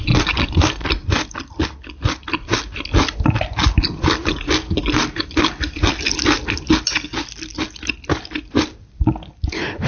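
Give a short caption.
Close-miked eating of spicy kalguksu ramyun noodles: chewing with crisp crunching and wet mouth clicks.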